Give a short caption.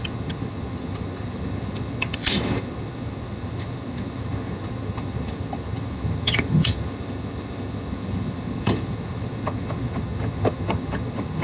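Small plastic containers being handled: scattered sharp clicks and taps of a nail polish bottle and its cap.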